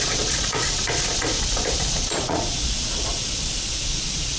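Socket ratchet wrench clicking in short, irregular runs as bolts are backed out of a riding mower's steering panel.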